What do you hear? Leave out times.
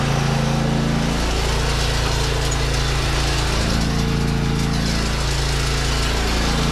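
Petrol lawn mower engine running steadily while mowing.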